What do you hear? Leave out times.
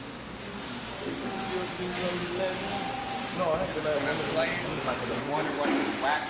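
Indistinct, muffled talking at a low level. The clay bar sliding over the lubricated paint makes almost no sound of its own, because the spray lubricant cuts down the friction.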